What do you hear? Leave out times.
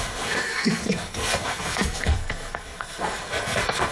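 A person laughing and speaking in short bursts, over busy, noisy background sound.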